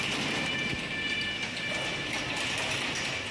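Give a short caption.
Steady mechanical clattering and rumbling of workshop machinery.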